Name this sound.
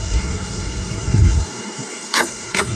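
spoon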